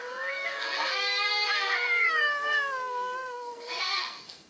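Two cats yowling at each other in a fighting standoff: long, wavering, drawn-out yowls, two voices overlapping, then a short call about four seconds in that fades away.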